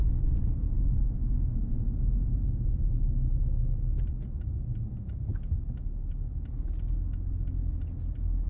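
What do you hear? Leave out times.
Car driving on city streets: steady low road and engine rumble.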